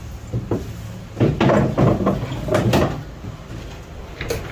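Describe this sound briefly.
Irregular knocks, bangs and clatters of sheet-metal furnace cabinets being shifted around in a pickup truck bed.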